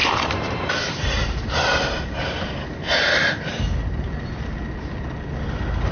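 A person gasping and breathing heavily, about four sharp breaths in the first few seconds, over a low rumble.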